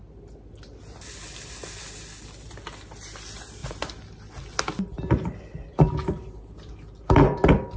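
Seasoning poured over raw pork chunks in a glass bowl with a soft hiss. It is followed by a gloved hand mixing and squeezing the meat, with wet squelches and clicks against the bowl, loudest near the end.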